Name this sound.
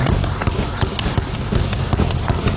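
basketball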